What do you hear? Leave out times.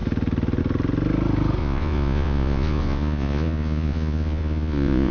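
Suzuki RMX450Z dirt bike's single-cylinder four-stroke engine running under way, its note rising and falling with the throttle.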